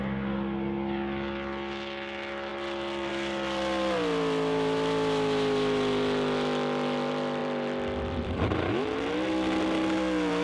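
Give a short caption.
A drag boat's 1,164-horsepower racing engine, running hard at high revs.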